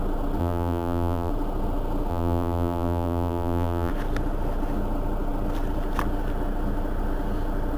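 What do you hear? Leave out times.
Mercedes-Benz Citaro city bus's rear-mounted diesel engine idling steadily, heard from just behind the bus, with a few faint clicks.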